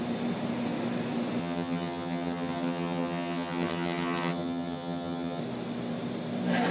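Refrigerated container refrigeration units running, a steady mechanical drone with a constant low hum. It drops slightly about four seconds in and swells louder for a moment near the end.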